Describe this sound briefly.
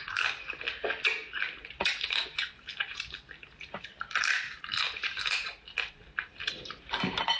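Close-up sounds of eating cooked crab by hand: shell cracking and being picked apart, with sucking and smacking at the meat, as an irregular run of crackles and clicks.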